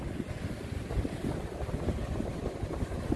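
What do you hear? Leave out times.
Ocean surf breaking and washing over exposed coral rock at high tide, with wind buffeting the microphone in uneven low rumbles.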